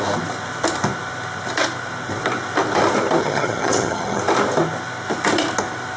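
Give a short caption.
Electric sewing machine with a zipper foot stitching slowly across the bottom of a zip.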